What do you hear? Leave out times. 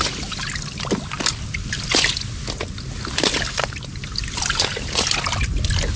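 Water lapping and slapping against a kayak hull, with irregular sharp ticks over a steady low rumble.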